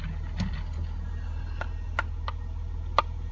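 Car engine idling, a steady low hum heard inside the cabin, with a handful of short sharp clicks as the plastic water bottle is handled.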